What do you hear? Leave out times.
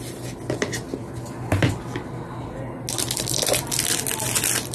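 Hands handling and opening a small cardboard box.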